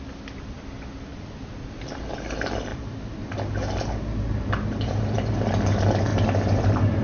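Udon broth being drunk straight from the bowl: soft sips and swallows over a steady low hum.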